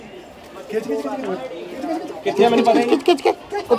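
Indistinct voices of people talking, quiet at first and busier from about a second in.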